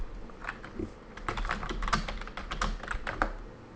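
Typing on a computer keyboard: a quick, uneven run of key clicks that stops about half a second before the end, with a louder click at the very start.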